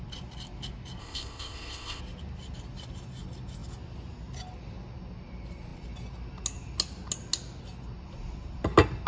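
Small rocker switch being pressed into an aluminium front panel, with a few sharp clicks a little past halfway as it snaps in. Near the end come a few louder knocks as the aluminium panel is handled and set down.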